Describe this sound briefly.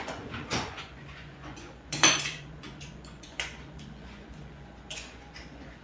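Dishes and cutlery being handled: irregular clinks and knocks of plates and utensils set down and moved about, a dozen or more over the stretch.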